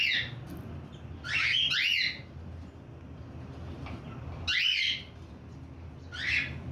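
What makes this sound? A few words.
cockatiel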